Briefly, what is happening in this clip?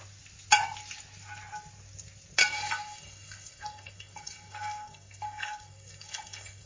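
Bacon sizzling in a frying pan while being stirred and scraped with a fork.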